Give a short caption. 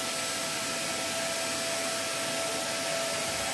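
Vacuum cleaner running steadily and noisily, a high motor whine over a rush of suction air, with a few faint knocks as the wand bumps about.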